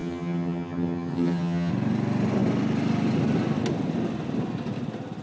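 John Deere bunker rake's small engine running under way, getting louder about a second in and easing off toward the end. A single sharp click about three and a half seconds in.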